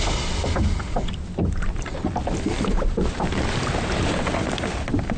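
Water splashing and slapping against the side of a small boat in irregular knocks, with a low wind rumble on the microphone.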